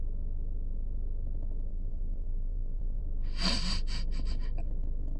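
A woman crying quietly: a sharp sobbing breath or sniff about three and a half seconds in, a few fainter breaths after it, over a steady low hum inside a car.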